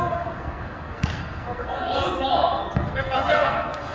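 Two sharp impacts of a jokgu ball being played, about a second in and again about three seconds in, with players' voices calling around them.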